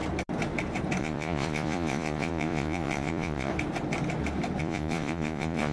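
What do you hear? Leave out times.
Diesel railcar running steadily along the track, heard from inside the driver's cab, its engine drone mixed with rail noise.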